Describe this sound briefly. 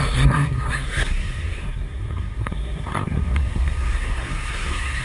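Wind buffeting the action camera's microphone during a paraglider flight.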